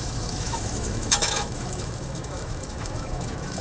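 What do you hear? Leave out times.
Food-stall cooking sounds: a steady low background hum.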